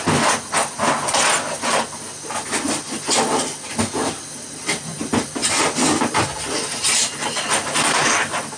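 Scattered clicks, knocks and rustles of small objects being handled and rummaged through, irregular and uneven in loudness.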